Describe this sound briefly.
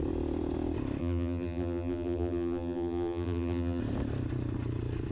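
GasGas dirt bike's engine running hard on a grass trail, its pitch rising and falling as the throttle opens and closes.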